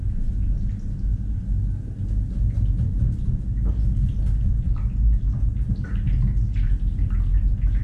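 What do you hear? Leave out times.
Steady low rumble of a commercial kitchen's extractor hood and gas range running, with scattered knocks and clatter of knife and pans.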